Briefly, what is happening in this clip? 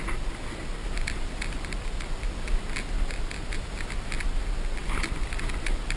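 Soft, irregular clicks and rustling from a bowhunter's gear as he moves slowly over tundra holding a cloth stalker decoy and a compound bow, over a low steady rumble.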